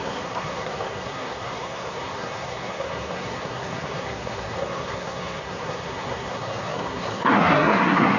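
A steady, even outdoor rushing noise, like running water. Near the end a much louder steady rush cuts in abruptly.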